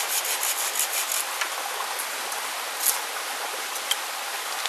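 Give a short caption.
Hand saw cutting through green bamboo poles, the blade rasping back and forth in steady strokes.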